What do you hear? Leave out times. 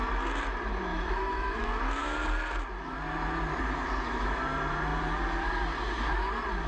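600cc micro sprint car's motorcycle engine at full race speed on a dirt oval, heard on board.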